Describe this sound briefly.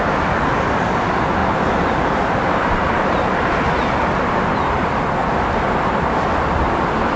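Steady engine noise at an airport, an even rush with no rise or fall in level.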